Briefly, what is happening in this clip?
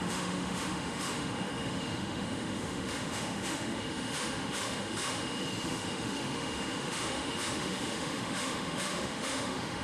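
Airbus A320 jet engines running as the airliner taxis: a steady rushing hum with a thin high whine, broken by short irregular crackles.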